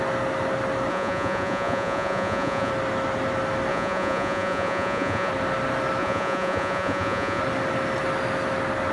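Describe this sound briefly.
1985 Poreba TR135 engine lathe running with its spindle turning under power.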